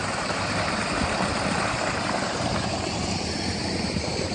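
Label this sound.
wind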